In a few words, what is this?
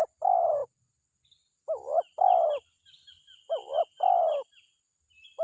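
dove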